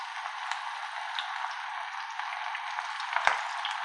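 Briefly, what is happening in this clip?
Batter-coated baby corn deep-frying in hot oil.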